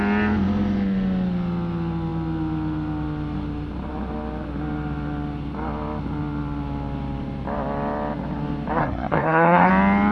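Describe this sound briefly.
Sport motorcycle engine revving under way.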